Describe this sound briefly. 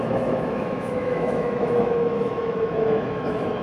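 Shinbundang Line subway train heard from inside the car as it slows into a station: a rumble of wheels on rail, with its motor whine falling steadily in pitch as the train brakes.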